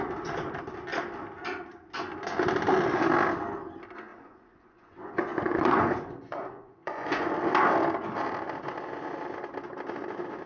Yves Brunaud, Toulouse, France - metalic vibration 04
metal palisade moving by the action of the wind
ZOOM H4n